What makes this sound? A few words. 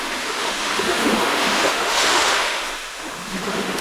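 ocean waves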